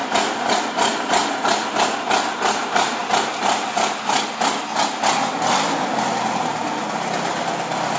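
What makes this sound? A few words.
motorcycle engine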